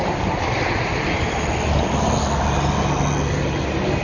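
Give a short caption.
A steady, low mechanical drone, like an engine running nearby, holding even throughout.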